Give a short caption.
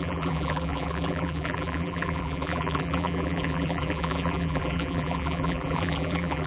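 Aquarium filter running.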